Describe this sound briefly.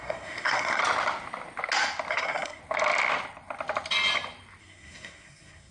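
Metal toy tractor and trailer being pushed across a tiled floor, its wheels and loose metal parts rattling and clattering in spells.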